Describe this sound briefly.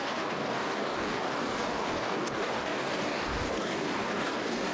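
Shallow, rocky mountain stream rushing over stones in fast riffles: a steady, even rush of water.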